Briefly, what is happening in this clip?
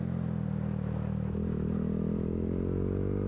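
Yamaha MT-15's single-cylinder engine through an Akrapovic full-system exhaust, heard on board while riding. It revs up and drops back again and again as the bike shifts and slows through the bends, with steady wind noise underneath.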